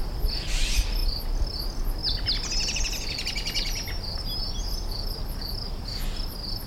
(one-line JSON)
{"title": "Paseo Rd, Colorado Springs, CO, USA - Palmer Park evening chorus", "date": "2018-05-14 18:12:00", "description": "Woodhouse's Scrub-Jays, Spotted Towhees, Robins, Flickers, crickets and other birds on a breezy evening in Palmer Park", "latitude": "38.88", "longitude": "-104.78", "altitude": "1935", "timezone": "America/Denver"}